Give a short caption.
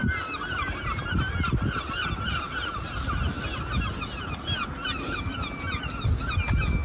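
A flock of geese calling: many overlapping honks and chattering calls throughout, with a few low thumps of footsteps on the pavement.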